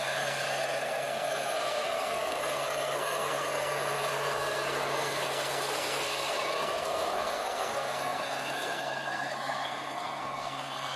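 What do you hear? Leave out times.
Turbine-powered 1:5 scale Bell AH-1W Super Cobra RC model helicopter, with a Jakadofsky PRO X turbine, flying past.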